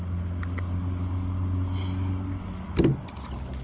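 A steady low motor hum that drops in level about two and a half seconds in, with a single sharp knock about three seconds in.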